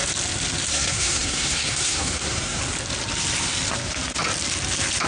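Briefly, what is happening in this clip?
Wood fire crackling and hissing under a metal grill grate, with cow's feet sizzling as they singe over the flames.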